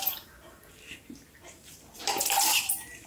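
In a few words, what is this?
water splashing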